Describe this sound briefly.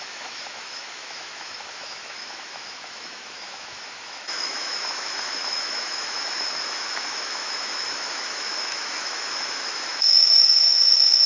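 A steady, high-pitched insect drone over a soft hiss.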